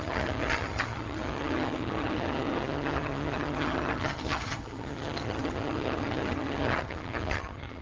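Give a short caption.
Tracked Volvo excavator's diesel engine running with a steady low drone while its bucket and hydraulic thumb crunch, scrape and knock through a pile of shed sheet metal and wood. There are brief lulls between grabs.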